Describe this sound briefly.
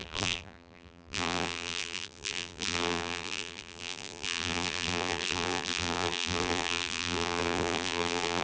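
Plastic airsoft BBs rattling against each other and the sides of a plastic bucket as a hand stirs and scoops through them.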